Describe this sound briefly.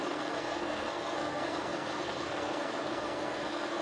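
Metal lathe running with its three-jaw chuck spinning a hexagonal bar.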